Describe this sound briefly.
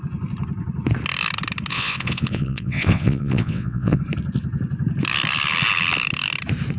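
Shimano Torium conventional baitcasting reel being cranked to wind in a hooked fish, its gears giving a fast, steady ratcheting tick.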